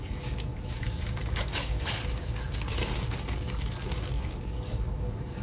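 Thin plastic bag crinkling as cheese slices are pulled out of it by hand, over irregular crackling and popping from a pan of tteokbokki cooking on the stove.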